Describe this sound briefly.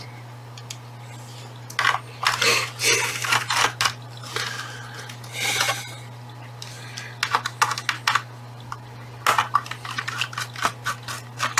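Hands taking small screws out of a Sangean ATS-909X2 radio's circuit board and setting them down on the desk: irregular light clicks, taps and scratches in clusters with short pauses, over a faint steady low hum.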